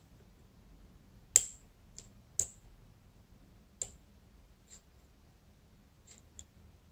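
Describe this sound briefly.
Scattered small metallic clicks from a rotor pick being worked in a Dom IX Saturn lock cylinder, as pins are set during picking. The clicks come at uneven intervals.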